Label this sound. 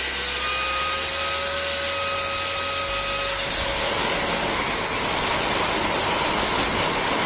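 ducted fan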